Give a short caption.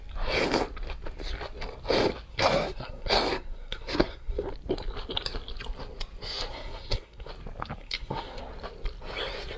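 Close-miked eating sounds of a person biting and chewing spicy malatang hot pot (fish balls, noodles, cabbage), with irregular wet mouth clicks and smacks.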